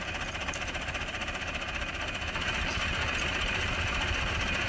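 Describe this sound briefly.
Farm tractor's engine running at a steady idle while the tractor stands still.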